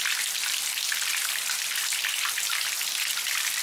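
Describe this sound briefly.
Light rain shower falling onto wet paving stones and shallow puddles: a steady, mostly high-pitched hiss made of countless small drop impacts.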